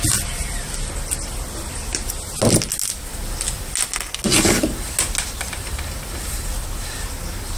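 Scattered light clicks and taps of a short length of copper wire and a marker being handled on a wooden workbench beside a wooden model hull, with a louder little clatter about two and a half seconds in.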